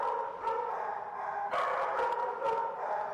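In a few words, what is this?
dog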